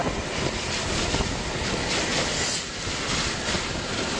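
Off-road buggy driving: a steady rush of engine and wind noise, with a brief falling note in the first half-second.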